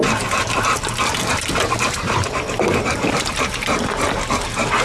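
A hog-hunting bay dog panting, winded after baying hogs.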